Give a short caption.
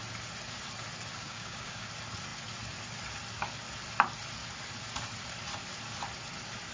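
Chef's knife chopping parsley on a bamboo cutting board.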